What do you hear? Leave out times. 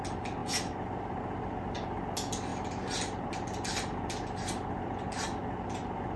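Hand pruners being handled, opened and closed, giving irregular light metallic clicks and snips, with a faint steady hum underneath.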